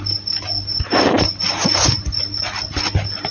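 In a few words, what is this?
cricket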